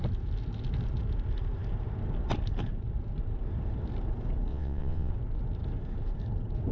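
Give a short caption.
Wind rushing over an action camera's microphone and bicycle tyres rumbling on pavement while riding, with a few sharp clicks along the way.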